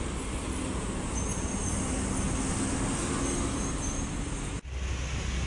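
Heavy road traffic passing close by: a Mercedes-Benz Jetbus coach's engine running as it pulls past with a steady engine tone. After a break about four and a half seconds in, a deeper low rumble of trucks and a motorbike going by.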